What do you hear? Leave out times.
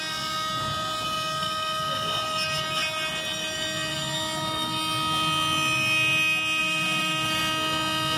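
CNC router spindle running at a steady high whine while its bit carves a wooden blank turning on the rotary axis, with a steady hiss of the cutting.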